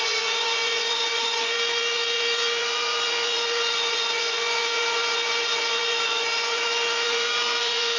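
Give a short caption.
High-speed rotary tool with a small abrasive bit grinding flashing out of the aluminium intake port of a McCulloch Timber Bear chainsaw cylinder.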